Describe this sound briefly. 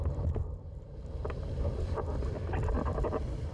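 Heavy wind noise on a boom-mounted camera's microphone as a windsurf board sails across the water, with the hull hissing and slapping through small chop. Short knocks and splashes come now and then.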